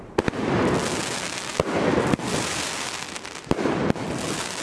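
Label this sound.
fireworks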